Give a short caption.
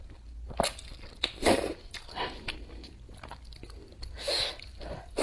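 Close-miked slurping and wet chewing of sweet potato glass noodles in hot and sour broth.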